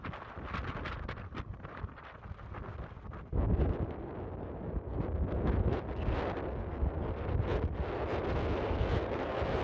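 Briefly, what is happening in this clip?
Wind buffeting the microphone in gusts over a Kubota compact tractor's diesel engine running as it drives around.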